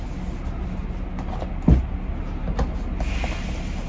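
Handling noise at a shoe-shine bench: a single knock about two seconds in as something is set down, then a few light clicks. Near the end a cloth starts rubbing over the leather of a shoe as dry wiping begins.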